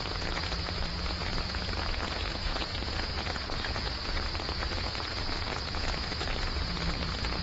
Zhonggua Rd., 桃米里 Puli Township - Walking in the rain
Walking in the rain, The sound of water streams, Traffic Sound, Cicadas cry